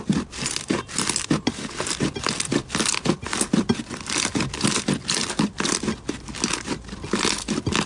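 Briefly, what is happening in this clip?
Hands squeezing, pressing and stretching glossy slime in a bowl: a quick run of sticky squelches, small pops and crackles from air bubbles caught in the slime.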